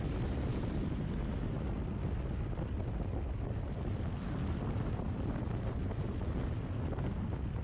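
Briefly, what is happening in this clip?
Steady wind rush and road noise from a car driving along, with wind buffeting the microphone.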